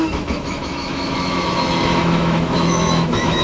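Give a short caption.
Nissan 370Z race car's 3.7-litre V6 heard from inside the cockpit under hard acceleration, its revs climbing and falling back at each gear change.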